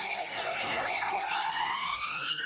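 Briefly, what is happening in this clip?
Emergency-vehicle siren wailing.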